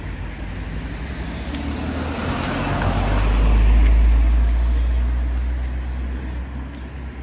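A motor vehicle passing by: a rushing sound with a low rumble that swells to a peak about halfway through, then fades away.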